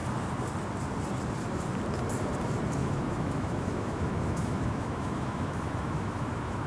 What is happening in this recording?
Soundscapes > Other
Riding the local light rail train from downtown to the nearest stop to my home late in the evening. A fairly empty train with mostly just the train and some various announcements.
ambience, city, field-recording, light-rail, rail, station, train, urban